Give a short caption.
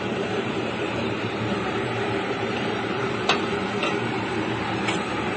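A steady mechanical hum in the kitchen, with a faint steady tone in it, and a few light clicks scattered through it.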